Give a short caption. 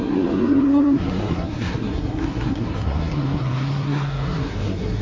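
Single-cylinder GasGas supermoto race bike's engine, heard from on board at racing speed. Its note climbs under hard acceleration and drops at each gear change, over and over through the lap.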